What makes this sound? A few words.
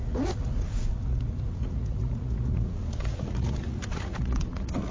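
motorboat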